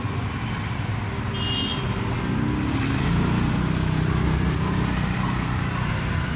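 Street traffic, mostly motorbike engines, running steadily. It grows louder about two and a half seconds in.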